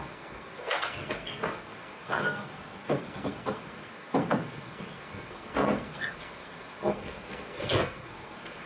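Irregular knocks and clunks, about a dozen, as a glass-door stove insert and its metal door are handled and fitted into a masonry fireplace; the loudest come about five and a half and seven and a half seconds in.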